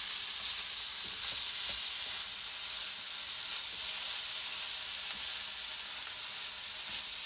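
Fried rice with diced ham and mixed vegetables sizzling steadily in a hot nonstick wok while it is stirred and turned with a plastic spoon.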